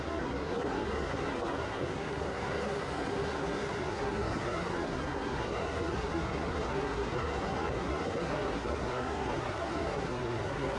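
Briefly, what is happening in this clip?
Sanyo 5000 series electric train running through an underground station at speed without stopping, giving a loud, steady noise of wheels and motors.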